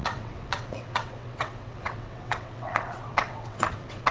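A steady run of sharp ticks or taps, about two a second, over a low steady hum.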